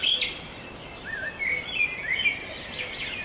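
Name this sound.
birds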